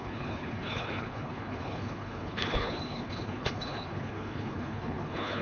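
Steady background rumble with a low hum, broken by two short clicks about three and three and a half seconds in.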